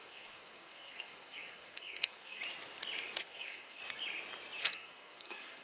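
Brass garden-hose fittings being unscrewed by hand: a few small, sharp metallic clicks and faint scraping as the threads turn and the parts come apart. The loudest click comes near the end.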